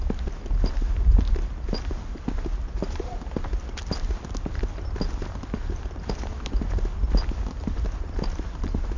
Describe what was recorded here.
An excerpt of a lengthy walk out of the city, with a lot of bags on the shoulders causing interesting rhythmic patterns.